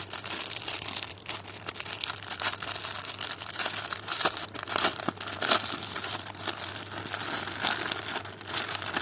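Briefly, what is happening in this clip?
Thin clear plastic packaging being crinkled and pulled about by hand.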